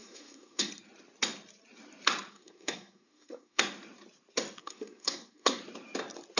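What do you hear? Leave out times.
Electric immersion water-heater rod tapped lightly and repeatedly against a stone tile floor.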